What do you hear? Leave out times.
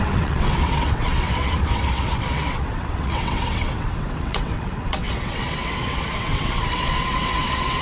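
Small electric motors and plastic gearing of a motorized Lego Technic Volvo L350F wheel loader whining steadily as it drives through snow.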